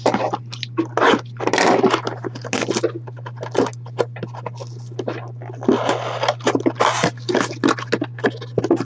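Plastic shrink wrap being torn off a cardboard trading-card blaster box and crinkled in the hands, then the box's cardboard flap pulled open: an irregular run of crackles and rustles.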